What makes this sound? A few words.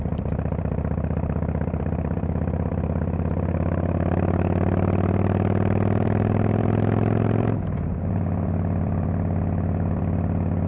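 motorcycle exhaust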